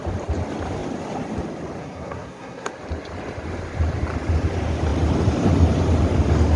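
Sea waves washing and breaking against a rocky shore, with wind buffeting the microphone; the low wind rumble grows stronger in the second half.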